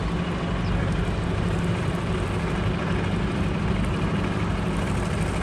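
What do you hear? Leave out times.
Steady low mechanical hum with a few constant low tones, unchanging throughout, over a faint even wash of noise.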